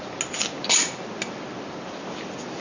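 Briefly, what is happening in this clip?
Small steel parts clinking and clicking against a metal lathe chuck as they are handled and fitted by hand: irregular light metallic clicks.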